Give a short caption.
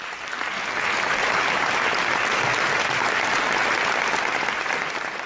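Audience clapping.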